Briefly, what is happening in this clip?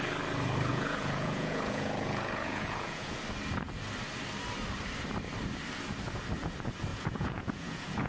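Airbus H145 air-rescue helicopter running at take-off power as it lifts off and climbs away: a high turbine whine rising slightly in pitch over a steady rotor thrum.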